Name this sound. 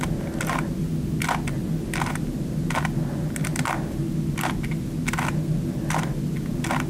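puzzle cube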